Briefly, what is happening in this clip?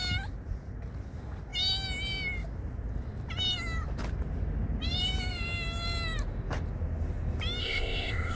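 A stray cat meowing over and over.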